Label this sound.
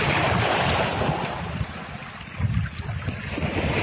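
background noise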